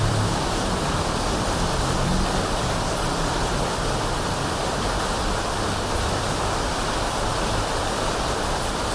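Electric fan running with rain falling, together making a steady, even hiss. A low hum is strong at the start and fades out over the first few seconds.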